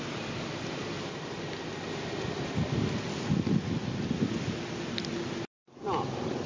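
Steady outdoor background noise with low rumbling that grows louder and more uneven in the second half, cut off by a sudden brief silence about five and a half seconds in.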